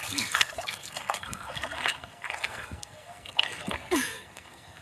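Hands groping in shallow muddy water, feeling for crabs: irregular splashing and sloshing with some trickling, and a bigger splash about four seconds in.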